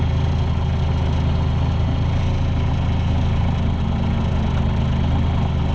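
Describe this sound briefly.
Bobcat 443 skid-steer loader's engine running steadily, heard from the operator's cab.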